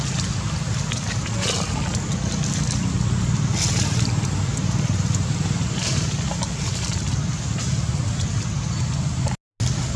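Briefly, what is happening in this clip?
A steady low engine-like rumble in the background, with scattered crackles of dry leaves as the macaques shift on the leaf litter.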